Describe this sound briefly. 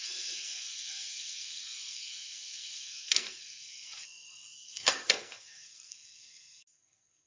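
Semolina pakoras deep-frying in hot oil in a metal kadai, a steady sizzle.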